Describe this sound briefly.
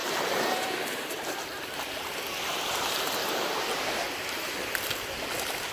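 Small waves breaking and washing over a shallow sandy shore.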